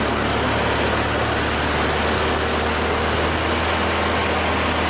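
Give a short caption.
An engine running steadily under a constant hiss, with a low, even hum and no change in speed.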